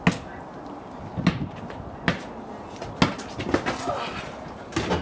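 A basketball bouncing and knocking against hard surfaces, sharp separate thumps roughly once a second at an uneven pace.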